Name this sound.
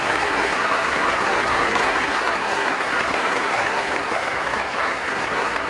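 audience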